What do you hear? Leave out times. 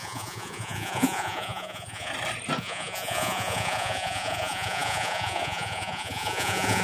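Diesel engines of a Powertrac 434 DS Plus tractor and a JCB 3DX backhoe loader running in the mud, the engine note rising and falling as they rev under load at times.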